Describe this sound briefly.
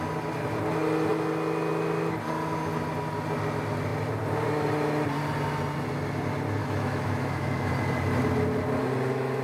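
Tojeiro Jaguar sports-racing car's Jaguar straight-six engine running hard on track, heard from the open cockpit. Its pitch steps up and down several times as the car goes through the gears.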